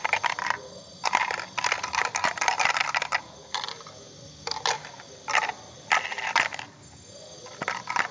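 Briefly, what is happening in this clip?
LEGO gumball machine being worked by hand.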